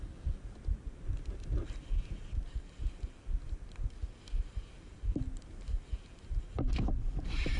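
Baitcasting reel being cranked and the rod twitched close to the microphone, heard as irregular low thumps and rubbing with a few light clicks. About seven seconds in a louder rush of noise starts as a smallmouth bass takes the jerkbait.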